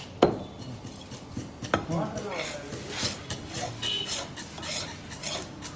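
Two sharp knife strikes on a wooden chopping block, then a run of light metallic clinks and clatters from stainless steel bowls being handled, with a brief ring about halfway.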